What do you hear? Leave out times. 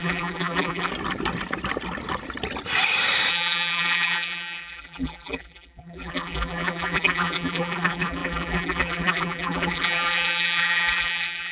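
Underwater scuba breathing through a regulator: a slow cycle of bubbling, gurgling exhalation broken by brighter, hissing rushes, about four breaths.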